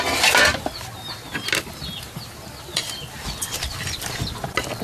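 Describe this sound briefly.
Scattered clatter and knocks of pots, dishes and utensils being handled, a few strikes at a time with quiet gaps between.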